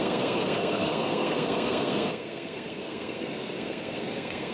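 Handheld gas torch flame with a steady, loud rushing hiss as it sears oysters in their shells. A little past halfway the noise drops abruptly to a fainter steady hiss.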